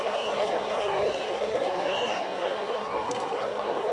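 Ballpark crowd noise: a steady murmur from the stands, with a few faint high calls over it.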